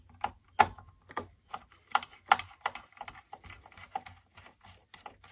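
Screwdriver working two small screws out of a Keurig coffee maker's plastic top housing: a string of irregular light clicks and scrapes, several a second.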